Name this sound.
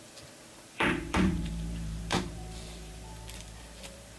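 thud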